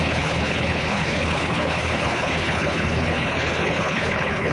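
Bus engine idling steadily, a constant low hum under an even rushing noise.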